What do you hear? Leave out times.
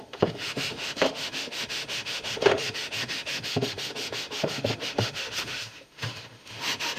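Sandpaper rubbed by hand over rusty steel tin snips to take off the rust, in fast back-and-forth strokes.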